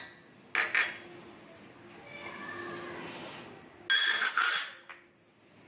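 Small glass bowls clinking and clattering against the rim of a stainless-steel mixer-grinder jar as spices are tipped in. There are sharp clinks at the start and about a second in, a soft rustle, then a louder clatter about four seconds in.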